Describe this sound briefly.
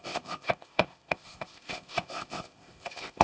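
Knife cutting raw meat on a wooden chopping block: many sharp, irregular knocks of the blade on the wood, with the scrape of the blade drawing through the flesh between them.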